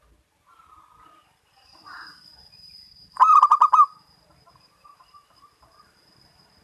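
Zebra dove (perkutut) calling: a quick run of about five loud coos a little over three seconds in, with softer short calls before it. A faint, thin high tone runs behind from about two seconds in.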